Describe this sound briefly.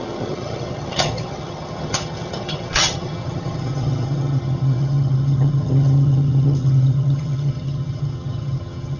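Clicks and a sharp clack from the metal door latch of a shower trailer as the door is opened. Right after the clack a steady low hum comes in and keeps going.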